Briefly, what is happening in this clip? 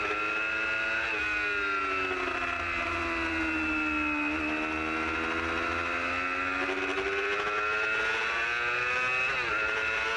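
Superbike racing motorcycle's engine at high revs, heard from onboard, its pitch repeatedly climbing and dropping as the bike accelerates through the gears and slows for corners.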